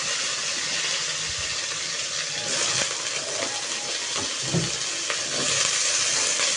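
Potato cubes frying in hot mustard oil with cumin seeds in a wok: a steady sizzle that grows slightly louder about five and a half seconds in.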